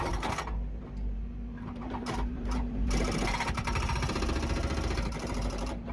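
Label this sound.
hydraulic breaker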